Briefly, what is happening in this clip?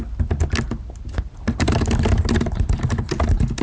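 Typing on a computer keyboard: quick runs of keystroke clicks in bursts.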